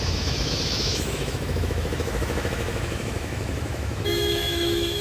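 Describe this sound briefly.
Steady street and traffic noise.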